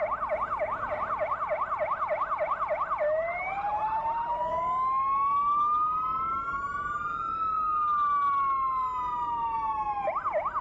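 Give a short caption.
Fire engine sirens sounding continuously while the vehicles stand parked.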